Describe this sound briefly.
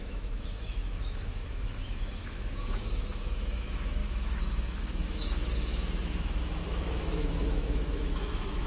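Outdoor village ambience: small birds chirping repeatedly over a steady low rumble.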